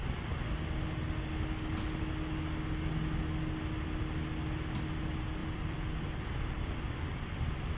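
Helicopter in flight heard from inside the cabin: steady engine and rotor noise with a deep rumble and a constant hum.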